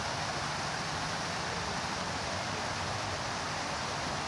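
Steady rushing splash of Buckingham Fountain's many water jets falling into its basin.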